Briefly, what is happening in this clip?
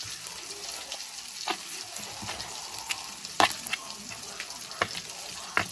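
Chicken frying in a skillet of hot oil that is foaming with egg from the batter: a steady sizzle with a few sharp clicks and pops.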